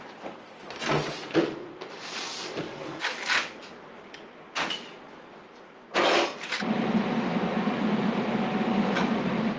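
Bakery kitchen work sounds: scattered light knocks and clatter of trays and utensils being handled, a louder thump about six seconds in, then a steady machine hum with a faint hiss.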